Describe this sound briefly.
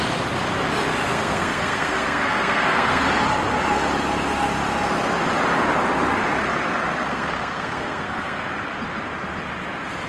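Road traffic with motorcycles and cars passing. The engine and tyre noise runs on steadily and swells and fades as vehicles go by.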